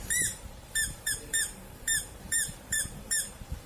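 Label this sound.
squeaky toy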